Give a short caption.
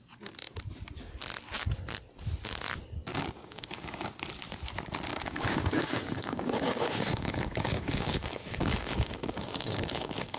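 Plastic poly mailer bag being torn open and crumpled by hand.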